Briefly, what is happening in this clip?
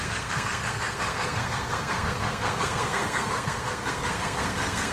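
Clover Valley Lumber Co. 2-6-6-2T No. 4, an articulated Mallet tank steam locomotive, working hard with a mixed freight as it approaches and passes.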